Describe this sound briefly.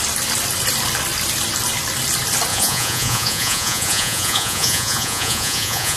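Tap running a steady stream of water into a white wash basin and swirling down the open drain: a faint, even splashing hiss with small scattered ticks.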